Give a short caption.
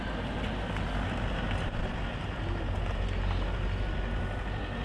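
Wind buffeting the microphone outdoors, a steady low rumble, with faint voices talking in the background.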